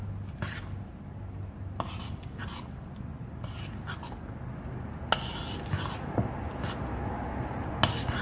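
A fork stirring grated carrot into cake batter in a ceramic mixing bowl, scraping and clinking against the bowl. Two sharp clinks stand out, about five and a half and eight seconds in.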